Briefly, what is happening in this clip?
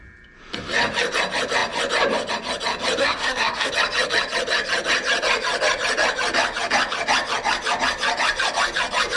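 Steel stone rasp scraped back and forth along the edge of a wet gray lithographic limestone, rounding off its rough edges and corners.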